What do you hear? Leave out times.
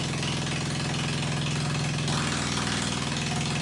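Ford 100 garden tractor engine running steadily through its straight-pipe exhaust.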